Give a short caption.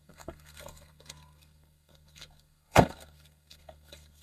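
Shiny plastic gift wrap crinkling and tearing as a gift box is unwrapped by hand.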